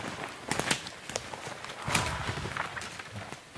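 Footsteps through forest undergrowth and dead ferns, with sharp twig snaps clustered about a second in, then brushy rustling of boots moving through the brush.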